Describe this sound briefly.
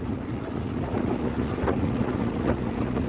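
A coach's engine running under load with road noise, heard from inside the cabin at speed. The engine note is steady.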